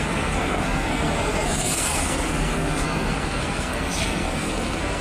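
Intercity coach's diesel engine running steadily as the coach drives slowly up a steel ferry ramp, with a short hiss about two seconds in.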